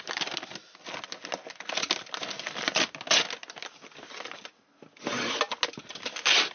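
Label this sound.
wrapping paper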